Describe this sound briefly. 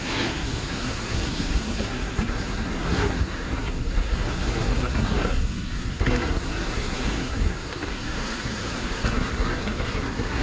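Wind buffeting the camera microphone and knobby tyres rolling over a dirt trail as a YT Decoy mountain bike is ridden downhill, with a steady rumble and occasional knocks and rattles as it hits bumps.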